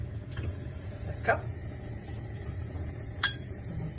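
A spoon scooping thick tomato sauce from a glass jar into a small steel saucepan, with a faint click early and one sharp clink about three and a half seconds in, over a low steady hum.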